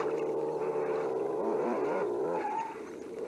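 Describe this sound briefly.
Simulated engine sounds from sound units on two 1:10-scale RC rock crawlers, a Laegendary Grando and a Danchee Ridgerock fitted with a Dumbo RC sound module, played through their small speakers. One engine note holds steady while another revs up and down a few times as they crawl.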